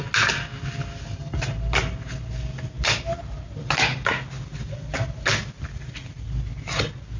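A deck of oracle cards being shuffled by hand, heard as a faint string of about a dozen soft, irregular flicks and taps as cards slide between the hands.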